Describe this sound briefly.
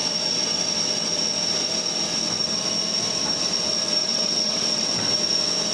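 Polythene film production machinery running steadily.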